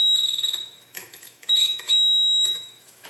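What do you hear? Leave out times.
Continuity beeper of an Agilent U1273AX multimeter sounding a steady high tone each time the probes bridge the TV power supply's AC input to the bridge rectifier.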